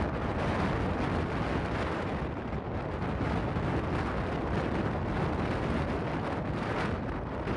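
Bell Boeing V-22 Osprey tiltrotor flying overhead: the loud, steady rumble of its two proprotors and turboshaft engines.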